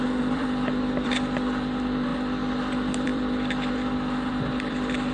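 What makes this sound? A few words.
scissors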